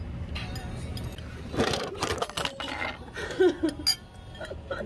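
Metal chopsticks and a spoon clinking against ceramic bowls, then louder clatters and knocks as a mobile phone falls over onto the table.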